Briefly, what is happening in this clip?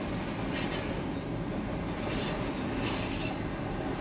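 Norfolk Southern freight train's cars rolling past slowly, steel wheels rumbling and clicking over the rail joints, with short wheel squeals now and then.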